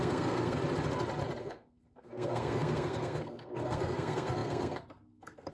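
Janome electric sewing machine stitching a binding strip onto thick terry cloth in three runs of a second or so each, with short pauses between, then stopping. Faint clicks of fabric handling follow near the end.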